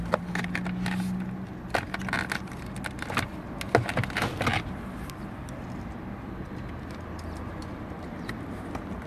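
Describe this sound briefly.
Scattered sharp plastic clicks and rattles as a steering-column clock spring and its connectors are handled.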